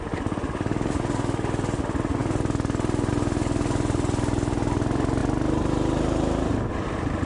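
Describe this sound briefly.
Coleman BT200X mini bike's small single-cylinder engine running steadily under way.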